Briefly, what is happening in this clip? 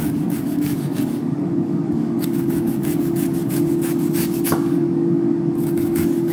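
Chef's knife slicing an onion thin on an end-grain wooden cutting board: quick knife strokes tapping the board in runs, with two short pauses. A steady hum from the running air fryer sits underneath.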